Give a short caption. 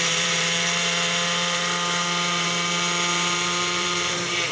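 Small personal blender running steadily, its blade grinding panko breadcrumbs to a fine powder.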